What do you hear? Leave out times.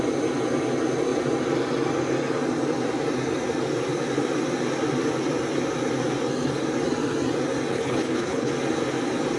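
Gas torch flame burning steadily against a steel part held in a vise, heating it so it can be shrink-fitted onto a chilled shaft.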